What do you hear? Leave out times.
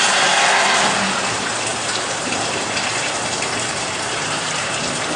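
Steady hissing background noise.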